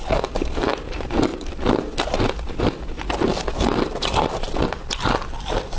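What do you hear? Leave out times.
Hard ice being bitten and chewed in the mouth.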